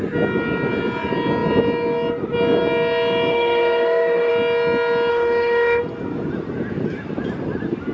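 Diesel locomotive's horn sounding two blasts, a short one and then a longer one of about three and a half seconds, over a steady low noise from the approaching train and wind.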